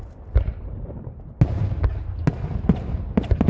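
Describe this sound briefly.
Aerial firework shells launching and bursting in rapid succession: a dense run of sharp bangs and deeper booms, with short lulls between volleys.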